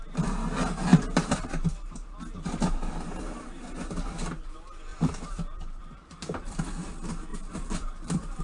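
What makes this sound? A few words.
plastic wrap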